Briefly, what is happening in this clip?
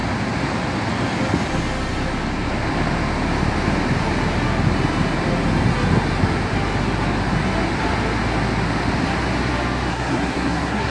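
Steady rumbling roar of sea surf and wind against the rocks, with no distinct breaks or impacts.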